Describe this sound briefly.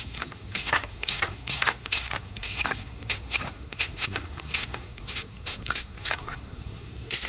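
Handling noises from hands-on work: a run of irregular light clicks and scrapes.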